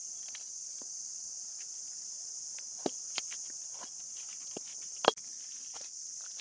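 Steady high-pitched insect chorus, like crickets or cicadas, with a few sharp clicks and knocks from close handling; the loudest knock comes about five seconds in.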